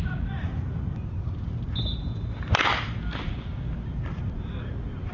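Metal baseball bat hitting pitched balls in batting practice: two sharp pings with a short ring, about three and a half seconds apart.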